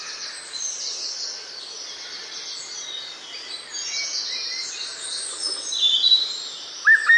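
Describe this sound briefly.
Many birds chirping and twittering in a busy chorus.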